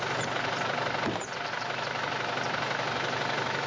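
Nissan pickup truck's engine running steadily as it drives off on a dirt road, with a single short knock about a second in.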